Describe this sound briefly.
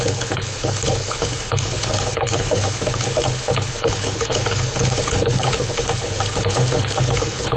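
Rock pigeons pecking birdseed off a wooden railing: a run of small irregular taps and clicks over a steady low hum.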